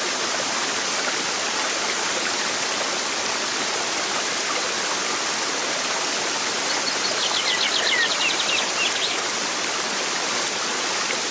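Steady rushing sound of running water, like a stream. About seven seconds in, a bird gives a quick trill of short repeated high notes for about a second and a half.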